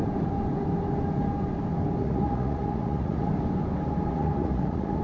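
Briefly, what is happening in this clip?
Onboard running noise of an Alstom Comeng electric suburban train at speed: a steady rumble of wheels on track with a faint whine from the traction motors that rises slowly in pitch.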